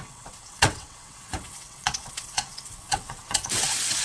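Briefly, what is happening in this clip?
Wooden chopsticks clicking and scraping against a nonstick wok as a lump of minced garlic is broken up in cooking oil.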